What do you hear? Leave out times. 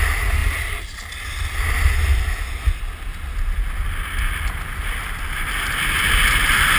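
Snowboard sliding over bumpy, cut-up snow.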